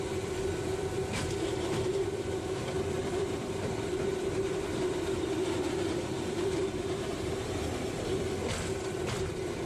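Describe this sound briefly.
Rail bike's steel wheels rolling along the track: a steady rumble and hum.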